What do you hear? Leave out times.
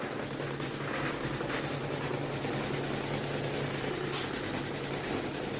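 Gorenje WNHEI washing machine running hard with a load of soaking wet clothes.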